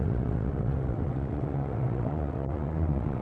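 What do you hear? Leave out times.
Heavy lorry's diesel engine running at low revs under load.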